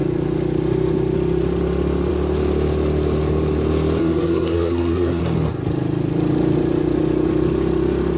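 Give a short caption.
Lida 250cc ATV engine running under way.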